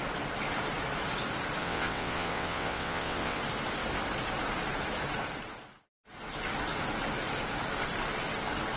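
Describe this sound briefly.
Steady rain falling, an even hiss of drops.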